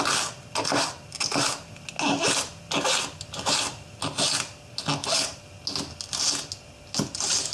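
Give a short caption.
Spyderco Native 5 folding knife slicing spring onions into rings on a cutting board.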